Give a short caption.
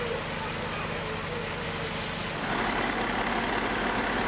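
Fire engine running steadily at a fire scene, its engine and pump making a constant drone, with faint indistinct voices.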